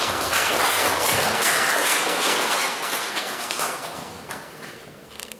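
Audience applauding, a dense spatter of hand claps that is loudest for the first three seconds and then dies away. The sound cuts out for an instant near the end.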